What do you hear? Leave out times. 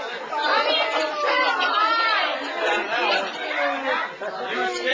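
Overlapping chatter of a group of people talking at once in a crowded room, with no single voice standing out.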